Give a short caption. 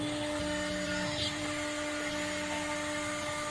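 CNC router spindle running at speed with a steady whine while its bit mills a groove through a sheet, the cutting noise rising and falling underneath.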